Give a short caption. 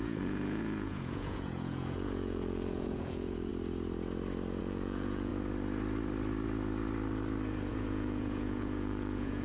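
Yamaha dirt bike engine running steadily under way, its pitch rising and falling a little with the throttle.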